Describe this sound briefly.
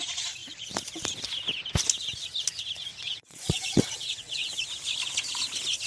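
A flock of young chicks peeping all together, a dense chorus of short high chirps.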